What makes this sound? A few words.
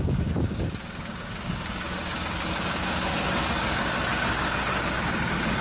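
truck engine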